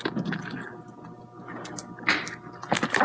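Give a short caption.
White slime with lotion being pressed and kneaded by hand: faint sticky crackles.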